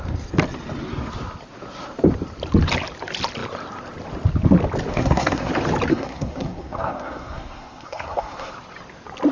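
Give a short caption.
Hollow knocks and bumps on a plastic sit-on-top kayak as the paddle and gear are moved about on deck, several sharp knocks with rustling and shuffling in between.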